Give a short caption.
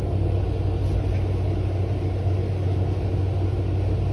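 Amazon Prime delivery van's engine running with a steady low rumble as the van turns around.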